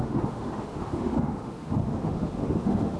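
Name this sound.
thunder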